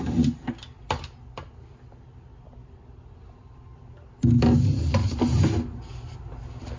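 A plastic hand-held hair dryer being handled on a wooden shelf. Soft rustling and a couple of light clicks as it is picked up, then a sudden knock about two thirds of the way in as it is set back down, followed by a second or so of clattering and cord rustling.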